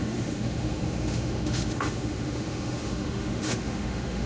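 Steady low background rumble, with a few light clicks and one sharper clink about two seconds in as a small glass jar is set down on a tiled floor.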